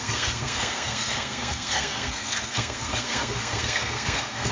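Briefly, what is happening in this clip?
Shop vacuum running with a steady rushing hiss as its hose sucks ash and soot off the firebox floor of a wood-burning stove.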